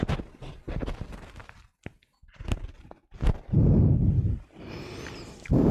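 Scattered light taps and knocks, with two heavier dull thuds, one about four seconds in and one just before the end.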